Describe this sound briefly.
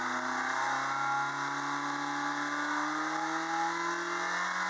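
Ford Focus I's 1.6-litre 16-valve Zetec four-cylinder petrol engine (EZDA) revved up and held at high revs, the pitch climbing slowly.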